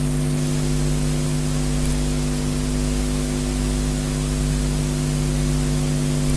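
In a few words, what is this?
mains hum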